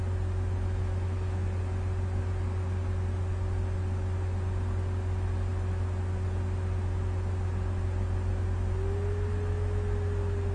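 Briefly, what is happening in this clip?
Steady low hum with a faint steady whine over it.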